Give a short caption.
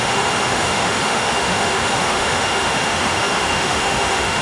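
Numatic Henry vacuum cleaner running steadily, its motor giving a constant rushing whine with a high tone.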